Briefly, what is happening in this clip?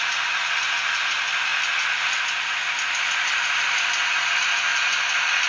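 Diesel engine sound from the sound decoder in an OO gauge model of a British Rail Class 28 Co-Bo, imitating its Crossley two-stroke engine running under way, played through the model's small speaker. The sound is thin and trebly.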